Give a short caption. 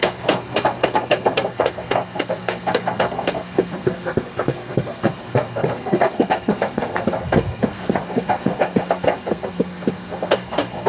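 Fingers tapping on hard plastic toy carrying cases.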